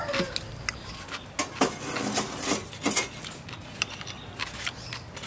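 Metal spoon scraping and clicking against a ceramic plate of rice in scattered short taps. A rooster's crow trails off at the very start.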